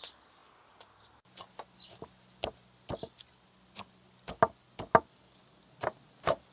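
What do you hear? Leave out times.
Knife chopping incisions into a raw lamb forequarter.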